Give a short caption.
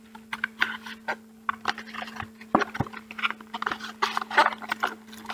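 Irregular rustling, crinkling and tapping of a Yu-Gi-Oh structure deck's cardboard box and packaging being handled and worked open by hand.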